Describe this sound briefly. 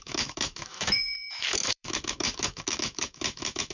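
Manual typewriter keys clacking in a quick run.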